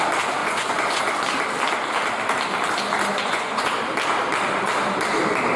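Spectators applauding after a table tennis point: many hands clapping irregularly and steadily.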